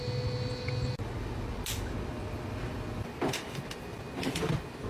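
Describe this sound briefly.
Handling sounds of cleaning products and household items.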